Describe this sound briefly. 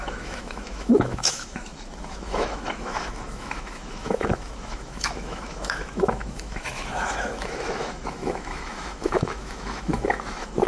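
Close-miked mouth sounds of a person biting into and chewing soft, juicy fruit.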